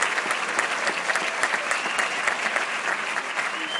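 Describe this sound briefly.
Large audience applauding steadily, with a few short high calls over the clapping.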